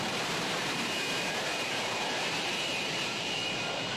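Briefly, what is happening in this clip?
F-35B fighter jet hovering on its engine and lift fan, running loud and steady with a high whine over the noise.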